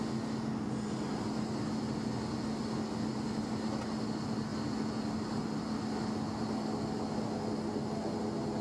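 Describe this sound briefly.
Cabin sound of an ATR 42-500's Pratt & Whitney PW127 turboprop engines and six-blade propellers while the aircraft taxis: a steady drone with a strong low hum.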